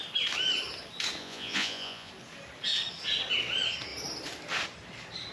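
Birds calling and chirping: many short chirps and gliding notes, some sharp and abrupt, coming one after another.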